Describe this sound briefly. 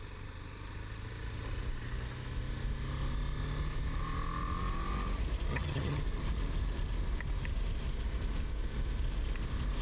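BMW G 310 GS's 313cc single-cylinder engine pulling away and accelerating.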